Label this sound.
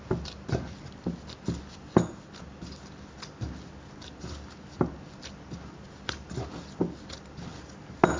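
spatula and bowl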